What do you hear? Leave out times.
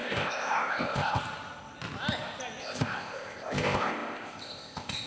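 Basketball players calling and shouting to each other during a game, louder in several stretches, over the repeated thuds of a basketball bouncing on the court.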